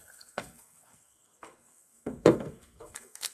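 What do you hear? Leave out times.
Wasp larvae curry bubbling in a pot on the stove: irregular pops and crackles over a steady hiss.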